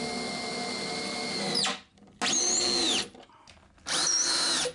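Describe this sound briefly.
Cordless 18 V drill-driver driving screws through an OSB panel into wooden battens, in about five short runs with the motor whine rising as each one starts.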